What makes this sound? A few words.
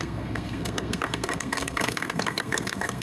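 applause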